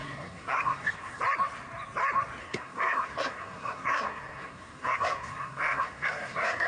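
A dog barking over and over, about one bark every half second to one second.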